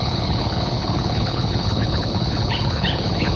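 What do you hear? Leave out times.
A large flock of domestic laying ducks (itik) in a pen making a steady, continuous din of overlapping low quacks and chatter.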